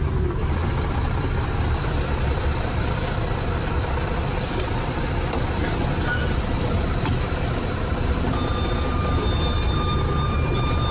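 Truck engine running, heard from inside the cab as a steady low rumble, with a single sharp click about five and a half seconds in.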